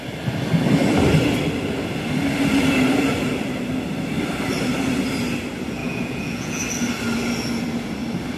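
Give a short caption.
Red Deutsche Bahn double-deck regional train pulling into the platform and braking.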